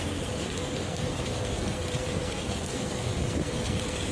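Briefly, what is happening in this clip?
Heavy rain pouring onto a paved city street and footpath, a steady, even hiss, with a faint steady hum underneath.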